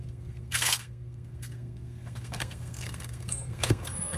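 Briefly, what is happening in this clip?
Steady low machine hum of water-damage drying equipment, including a commercial dehumidifier.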